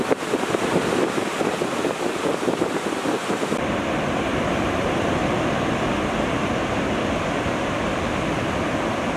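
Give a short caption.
Ocean surf breaking and washing ashore, with wind rushing over the microphone.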